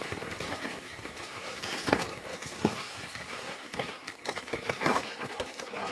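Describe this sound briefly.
Mountain bike clattering down a rocky trail: tyres crunching over loose stones and dry leaves, with frequent sharp knocks and rattles as the bike bounces over rocks.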